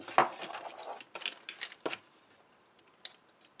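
Small clicks and scrapes of hands working at card and the backing of double-sided tape, with a sharp click about half a second in as the loudest sound. The handling stops after about two seconds, leaving two faint ticks.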